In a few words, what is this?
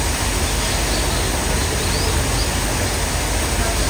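ambient noise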